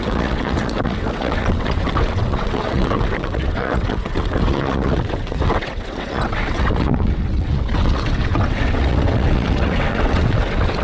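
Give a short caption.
Wind buffeting the microphone of a mountain bike camera while riding downhill over a rocky trail, with the bike's tyres and frame knocking and rattling over the stones.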